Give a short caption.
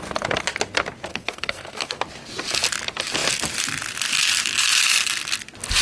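A sheet of paper being crumpled and crinkled close to a microphone. It starts as a quick run of small crackles.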